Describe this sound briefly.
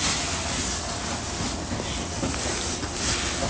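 Cabin sound of a JR Central 313 series electric train on the Tokaido Line.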